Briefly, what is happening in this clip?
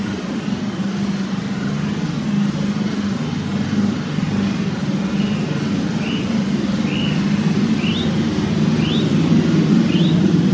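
A motor vehicle engine running with a steady low hum that grows slightly louder.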